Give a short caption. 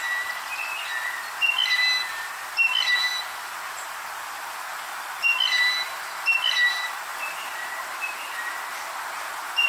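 Blue jay giving its squeaky gate, or rusty pump-handle, call.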